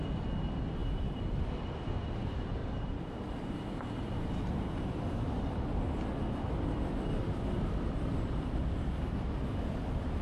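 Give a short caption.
Street traffic noise: a steady rumble of vehicles on the road.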